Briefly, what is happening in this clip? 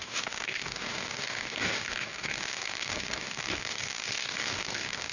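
Birch bark and thin kindling sticks being handled and laid on a small fire, the bark crinkling and crackling as it catches and burns.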